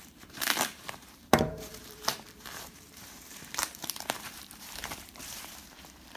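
Bubble wrap crinkling and rustling as a bubble-wrapped box is handled, with one sharp knock a little under one and a half seconds in.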